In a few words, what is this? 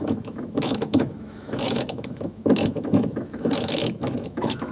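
ratchet screwdriver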